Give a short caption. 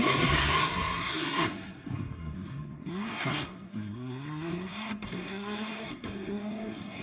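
Several racing cars' engines accelerating out of a corner, with overlapping engine notes climbing in pitch through the gears. Some notes fall away as cars shift or pass.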